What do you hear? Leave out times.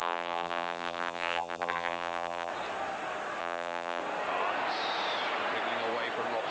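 Large football stadium crowd: a steady din of thousands of voices, with single shouts standing out from it.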